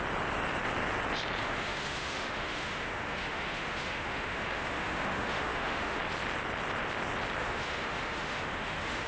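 Steady rush of wind and road noise on the microphone of a motorcycle riding along at speed.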